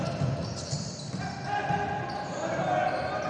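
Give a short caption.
Live indoor basketball game: a basketball bouncing on the hardwood court and sneakers squeaking, with voices calling out across the court, all echoing in a large gym.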